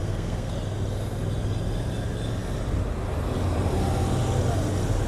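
Royal Enfield Interceptor 650's 648 cc parallel-twin engine running under way, with a steady low exhaust note over road and wind noise. It grows a little louder in the second half.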